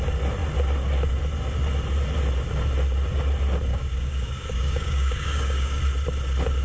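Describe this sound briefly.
Yamaha YZF-R3 ridden at a steady cruise: heavy wind rumble on the camera mic over the bike's parallel-twin engine.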